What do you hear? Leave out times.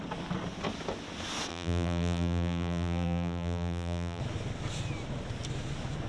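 Boat motor running as the boat travels across open water, with wind buffeting the microphone.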